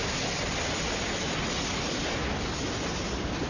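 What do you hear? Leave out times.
Covered hopper cars of a BNSF freight grain train rolling past close by: a loud, steady rumble of steel wheels on the rails.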